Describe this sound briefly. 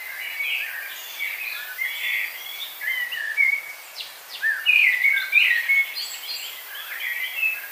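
Birds chirping and twittering in quick overlapping calls.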